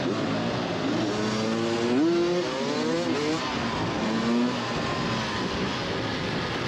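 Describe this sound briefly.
Dirt bike engine running hard, the revs climbing and dropping several times as it accelerates and shifts.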